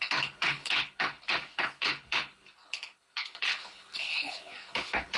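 Small wooden hammers tapping on plaster fossil-dig blocks, quick steady knocks about four a second, a short pause, then more taps near the end.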